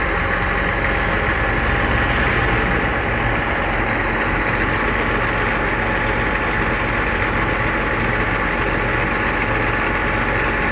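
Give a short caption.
Tractor engine running steadily at idle while its hydraulics fold up the wings of a Lemken Gigant 1000 cultivator, with a steady whine over the engine hum.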